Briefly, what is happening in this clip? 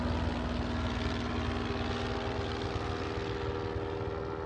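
Avro Vulcan XH558's four Olympus turbojets give a loud, rough roar as it flies past low.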